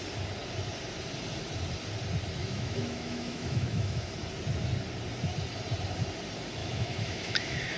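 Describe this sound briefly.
Outdoor field audio from the landing site.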